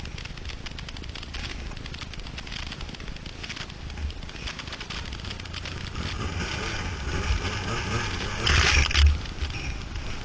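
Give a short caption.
Muffled bumping and rumbling of a Yamaha Nytro snowmobile ride, picked up by a mounted camera in its case.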